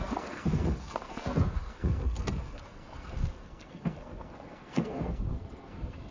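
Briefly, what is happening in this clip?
Kayak running river rapids: rushing water and irregular paddle splashes, with wind buffeting the microphone.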